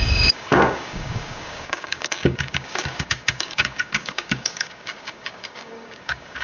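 A sharp knock about half a second in, then a quick, irregular run of small plastic clicks and clacks from a mechanical keyboard as its keycaps are pulled off the switches.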